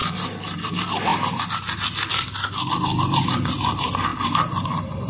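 Manual toothbrush scrubbing teeth in quick, rapid back-and-forth strokes that stop near the end.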